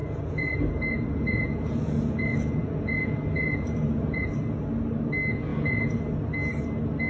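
Salva Kwik Co convection oven's control panel beeping once for each key press: about fifteen short, identical high beeps at uneven spacing, roughly two a second. A steady low hum runs underneath.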